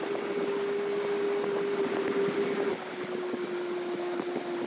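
Small boat's outboard motor running at a steady pitch, easing off slightly about three seconds in, with water and wind noise around it.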